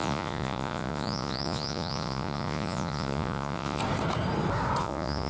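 Birds chirping in short rising calls, with a quick run of four about a second in, over steady outdoor background noise. A couple of faint clicks come near the end.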